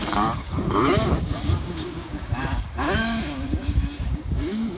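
Motocross dirt bike engine, held at a steady high rev during a jump and then revving up and down several times as the rider lands and rides on.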